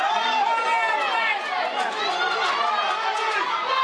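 Football crowd of many voices shouting and calling out at once, rising in excitement as an attacker runs through on goal.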